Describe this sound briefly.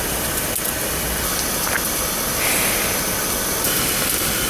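Portable butane canister stove burner running with a steady gas hiss.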